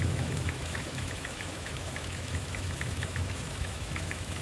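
Steady rain falling, with a low rumble under it and scattered light ticks of single drops.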